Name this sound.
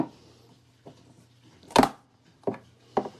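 multi-tool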